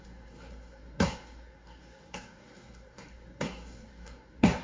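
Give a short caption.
Hands pressing and patting pastry dough on a wooden butcher-block counter.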